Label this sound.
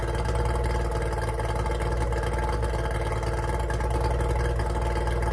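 outboard motor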